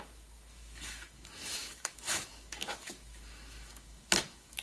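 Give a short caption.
Hands pressing, folding and stretching a thick gold and purple slime, giving irregular sharp pops and crackles with short stretches of crinkly, tearing-like sound as the slime pulls apart.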